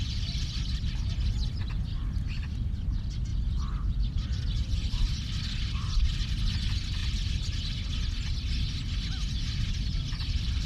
Unnamed Road, Прикубанский, Республика Адыгея, Россия - Kuban river
Forest "Red Kut", border of Krasnodar and the Republic of Adygea
Южный федеральный округ, Россия, 4 November 2020